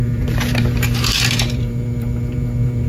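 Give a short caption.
Steady low electrical mains hum.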